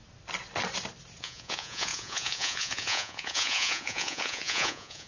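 Foil wrapper of a trading card pack being torn open and crinkled. There is a dense run of crackling rustles starting about half a second in and lasting around four seconds.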